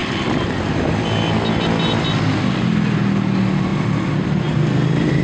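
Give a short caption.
A stream of motorcycles riding past one after another, their engines running and revving.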